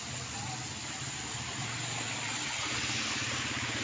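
Motorcycle engine of a sidecar tricycle running as it drives through shallow floodwater, getting louder from about three seconds in, over a steady hiss of water.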